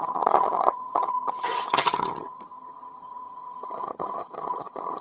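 Steady test tone from an AM signal generator heard through the Funksprechgerät f receiver's loudspeaker, broken by scratchy crackles as the volume control is turned. The crackling comes from the worn, dirty volume control, which clears with use.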